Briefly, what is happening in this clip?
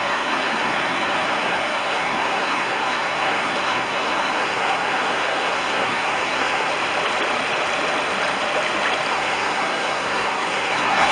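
Shallow stream running steadily.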